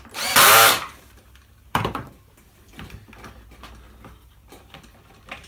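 Cordless drill driving a Kreg pocket-hole screw into the plywood joint: a short blip, then a louder burst of about half a second as the screw is run home. A sharp knock follows about one and a half seconds in, then only small faint clicks.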